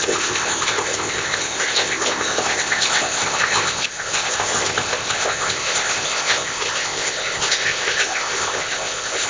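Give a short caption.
Hail and rain falling in a steady hiss, with scattered sharp ticks of hailstones striking.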